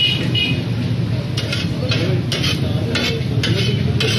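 Metal spatulas scraping and clacking on a large flat griddle, in a steady rhythm of about two to three strokes a second from under two seconds in, as food sizzles on the hot metal. A steady low rumble runs underneath.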